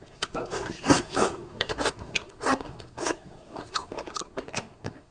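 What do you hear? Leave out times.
Close-up eating sounds: slurping and chewing.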